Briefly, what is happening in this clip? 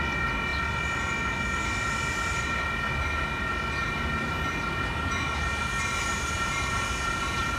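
A commuter train approaching in the distance: a low rumble with a steady high whine made of several held tones, unchanging throughout.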